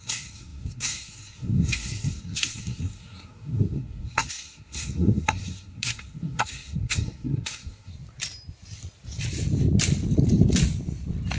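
Machete cutting through ferns and brush: over a dozen sharp, irregular chopping strokes, with low rustling of the vegetation between them.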